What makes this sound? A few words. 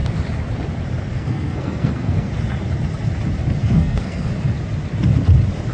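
wind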